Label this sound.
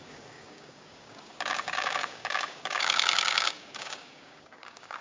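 applause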